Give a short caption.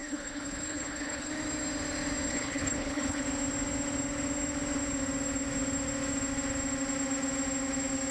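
Motors and propellers of a 250-size FPV racing quadcopter whining steadily, heard from the camera mounted on the quad.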